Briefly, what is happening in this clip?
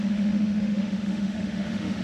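A Jeep's engine crawling in low gear, heard from inside the cab: a steady low note.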